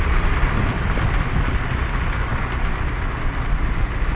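Steady wind rush on the microphone and low road rumble from a vehicle moving along an asphalt road.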